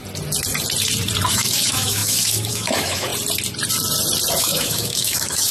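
Water being poured from a plastic scoop over a wet dog's coat, splashing and dripping onto concrete in faint, irregular splashes.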